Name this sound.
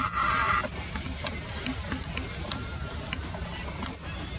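insects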